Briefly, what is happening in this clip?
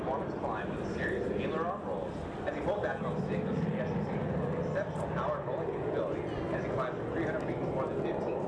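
F-16 fighter's jet engine running loud and steady as the jet flies its display past and away.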